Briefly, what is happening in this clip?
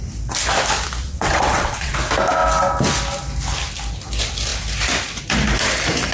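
Low rustling and scattered clicks of handling.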